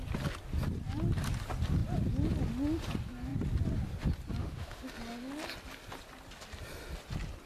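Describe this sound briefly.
A group walking on a dirt trail.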